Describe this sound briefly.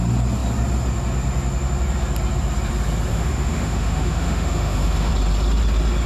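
Diesel engine of a Hyundai dump truck running as the truck drives slowly closer.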